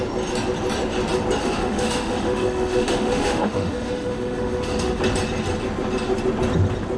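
Small diesel locomotive engine running at low revs with a steady hum and a rattling clatter as the locomotive moves slowly off a turntable.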